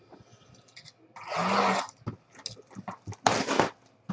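A cardboard trading-card box being handled and opened by hand: scattered taps and scrapes, with a longer loud rasp about one and a half seconds in and another just past three and a half seconds.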